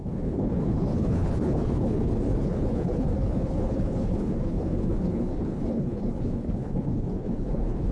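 A steady rushing noise, like surf or wind, fading in quickly at the start and holding at an even level.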